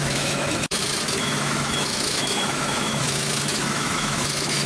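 SMT pick-and-place machine running: a steady low hum under constant hiss, with four louder bursts of hiss about a second apart.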